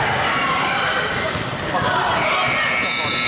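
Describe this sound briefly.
Basketball game sound in an echoing gymnasium: a basketball bouncing on the hardwood court, short high squeaks, and unclear shouts and chatter from players and spectators.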